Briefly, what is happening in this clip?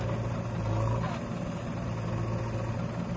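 Tractor diesel engine running at a steady speed, a continuous low drone that holds its pitch throughout.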